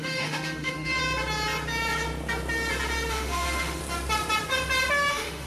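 Indonesian 'telolet' multi-tone bus horn playing a quick tune of stepped notes, over the low engine rumble of passing coach buses.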